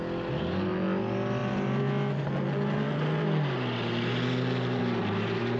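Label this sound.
diesel truck engine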